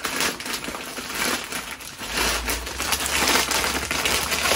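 Plastic poly mailer bag crinkling and rustling as it is handled and opened. It is a continuous irregular crackle that gets a little louder in the middle.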